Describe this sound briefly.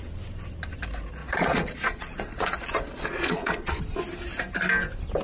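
Scattered metallic clinks, taps and knocks of hand tools and loose parts handled during motorcycle dismantling work, irregular and bunched in several clusters.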